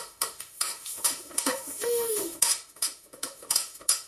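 A kitchen utensil knocking and scraping in a small saucepan, an irregular run of clattering strikes, several a second.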